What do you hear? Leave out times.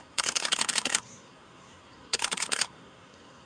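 DSLR shutter firing in continuous-burst mode.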